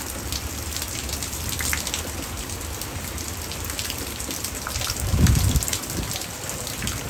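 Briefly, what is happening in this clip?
Hard rain falling.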